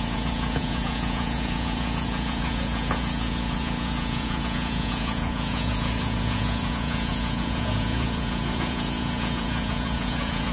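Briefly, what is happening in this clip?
Compressed-air gravity-feed spray gun hissing steadily as it sprays paint onto a motorcycle engine, with a steady low hum underneath.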